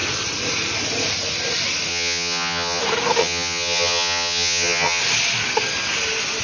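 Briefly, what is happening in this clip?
Handheld rotary brush tool spinning against a foam-covered car door panel: a steady hiss with a faint motor whine and a few short clicks as the brush knocks the trim.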